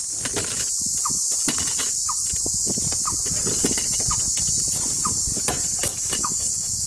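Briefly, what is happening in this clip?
A dense, steady high-pitched insect chorus.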